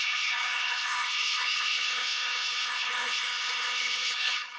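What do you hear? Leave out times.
Zenoah G260 26cc two-stroke single-cylinder engine of a radio-controlled gas boat, buzzing steadily at high revs.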